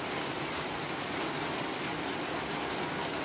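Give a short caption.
Heavy rain pouring steadily: a dense, even hiss with faint scattered sharp drop ticks.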